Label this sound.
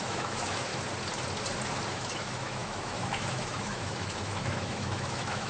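rain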